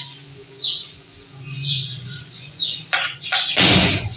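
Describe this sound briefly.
A knife cutting through a crisp egg-fried sandwich on a plastic cutting board.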